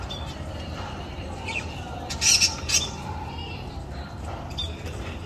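Small aviary parrots (Fischer's lovebirds and budgerigars) calling: scattered short chirps, and a cluster of loud, shrill squawks near the middle.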